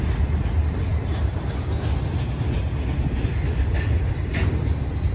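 Canadian Pacific double-stack intermodal freight train rolling past: a steady low rumble of the container well cars with wheel clatter over the rail joints, and a short sharp metallic squeal about four seconds in.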